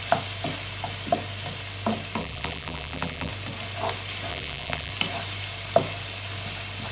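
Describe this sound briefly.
Sausage, ham and onion slices frying in a nonstick pan, with a steady sizzling hiss. A wooden spatula stirring them knocks and scrapes against the pan at irregular moments.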